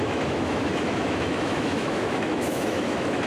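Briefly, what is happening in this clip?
Freight train of intermodal cars (container well cars and trailer-carrying flatcars) rolling past close by, its steel wheels on the rails making a loud, steady, unbroken rumble.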